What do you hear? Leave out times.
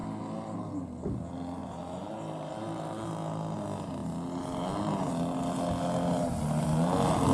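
Engine of a radio-controlled Fokker D.VII biplane model, its note wavering as it grows louder while the plane flies in low and close.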